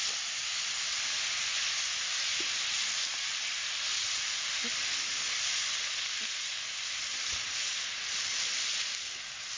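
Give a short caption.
Turkey kielbasa and olive-oil-marinated vegetables sizzling in a 12-inch Lodge cast iron skillet over campfire coals: a steady frying hiss with a few faint pops.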